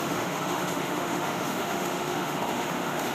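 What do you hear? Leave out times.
Steady hiss with a faint low hum underneath, unchanging throughout.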